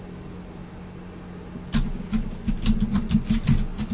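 Computer keyboard keys being typed as a password is entered, a run of quick separate clicks starting about two seconds in, after a quiet start.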